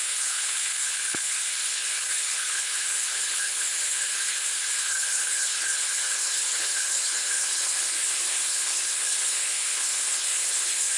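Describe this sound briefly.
Die grinder with a long-shank burr grinding the cast iron combustion chamber of a Ford FE 390 cylinder head, lowering the machinist ridge by the valve seat.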